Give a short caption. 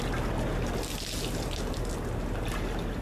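Dry ice bubbling and fizzing in the water of a pickup-bed pool, over a steady low rumble.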